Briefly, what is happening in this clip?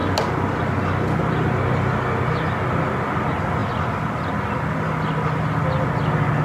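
Outdoor ambience: a steady wash of distant traffic with a low, wavering engine hum, and faint bird chirps.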